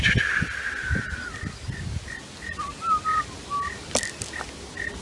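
Birds calling in the bush: a long falling whistle, then a short high note repeated about three times a second, with a few lower notes in between. Soft footsteps of someone walking on a dirt track underneath.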